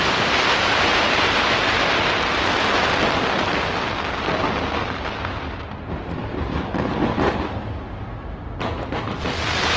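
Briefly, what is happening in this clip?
Fireworks fired from the Taipei 101 skyscraper: a dense, continuous crackle of many shells going off together.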